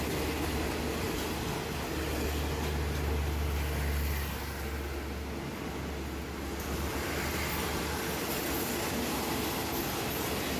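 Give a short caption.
A passenger train's coaches rolling slowly alongside a station platform as it comes in to stop, with a steady rumble of wheels on rail.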